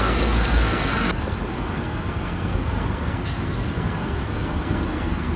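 City street traffic: a motor vehicle passing close with a low engine rumble, then, from an abrupt change about a second in, a quieter steady hum of traffic.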